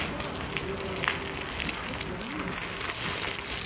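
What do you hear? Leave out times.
Bicycle tyres rolling along a gravel towpath: a steady crackling crunch scattered with small clicks, with a faint steady hum underneath.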